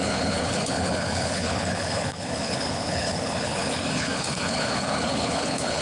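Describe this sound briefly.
EMD SD40-2 diesel locomotives rolling slowly past with a steady engine rumble. High, thin wheel squeal slowly wavers up and down in pitch throughout, with scattered clicks from the wheels over the rail.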